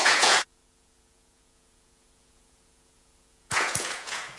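Audience applause in two short bursts: the first is cut off abruptly after about half a second, and the second starts near the end and fades. A faint steady hum fills the gap between them.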